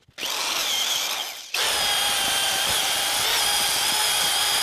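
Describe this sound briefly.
A handheld power tool running steadily in two long runs.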